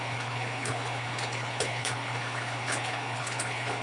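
Light clicks and ticks of a small screwdriver prying at the metal tabs of an FM IF transformer can, a handful of scattered strokes with the two sharpest about two seconds in, over a steady low hum.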